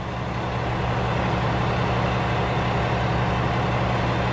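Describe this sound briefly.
Diesel railcar idling.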